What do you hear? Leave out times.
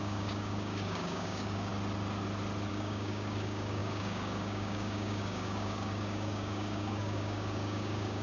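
Multi-purpose chopper-shredder machine running steadily while shredding green plant material, a constant low hum with a few faint clicks.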